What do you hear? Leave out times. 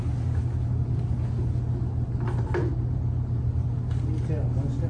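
Wooden flagpoles knocked into metal floor stands as the colors are posted: a few sharp knocks.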